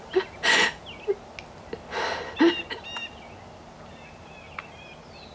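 A woman sobbing: two sharp, shaky crying breaths, about half a second in and again around two and a half seconds, the second the loudest. Faint bird chirps follow.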